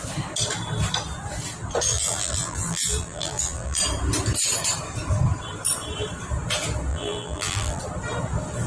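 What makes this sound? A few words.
hand tool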